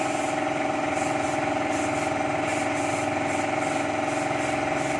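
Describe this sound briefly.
A small air compressor running steadily with a hum, under the hiss of a paint spray gun spraying.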